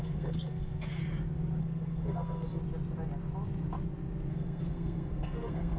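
Steady engine and rolling rumble heard inside an airliner cabin while the plane moves along the runway on the ground, with a constant low drone and faint passenger voices in the background.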